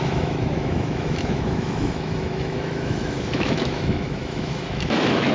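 A motor running steadily, a low hum over a noisy hiss, which changes about four and a half seconds in to a louder, brighter hiss.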